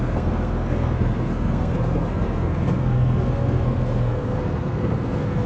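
A motorboat engine running at a steady speed: a constant low hum with a fainter, higher steady tone over a rush of noise.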